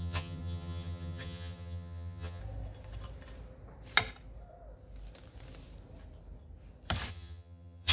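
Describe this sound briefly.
A garden hoe chopping into soil and weeds.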